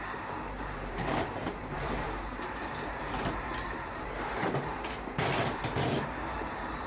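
Clunks and knocks of things being moved about and lifted out of the back of a van, loudest in a quick run of knocks about five seconds in, over steady outdoor background noise.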